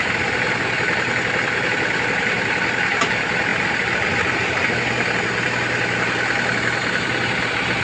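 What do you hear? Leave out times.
Band sawmill running steadily, its band blade sawing lengthwise through a trembesi (rain tree) log, with a low motor hum under the noise of the cut.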